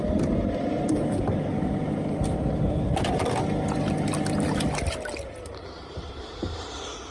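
Rovus portable mini washing machine running with its lid off: a motor hum with water and clothes churning in the tub, and a few sharp knocks about three seconds in. About five seconds in the motor winds down and the churning fades.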